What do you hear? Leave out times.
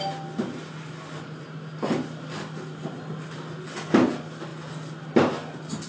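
White foam packing blocks being pulled off a blue acrylic printer cover: foam rubbing and squeaking, with half a dozen sharp knocks and scrapes as the plastic cover is handled.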